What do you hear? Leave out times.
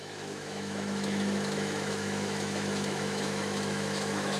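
Front-loading washing machine on its spin cycle.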